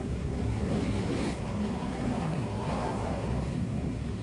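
Steady low rumble of street traffic, with large vehicles passing close by.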